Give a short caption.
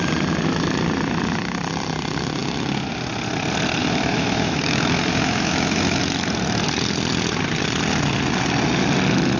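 Several racing riding lawn mowers with Briggs & Stratton engines running hard together around a dirt track, the engine noise swelling and fading as the pack comes past.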